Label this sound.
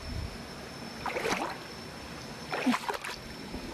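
wading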